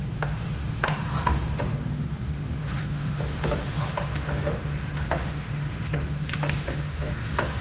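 Chicken pieces and ginger-garlic paste sizzling in a metal pan while a black spatula stirs them, with short scrapes and clicks of the spatula against the pan, over a steady low hum.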